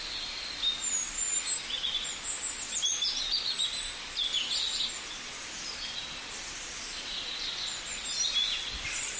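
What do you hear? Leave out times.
Small birds chirping and twittering.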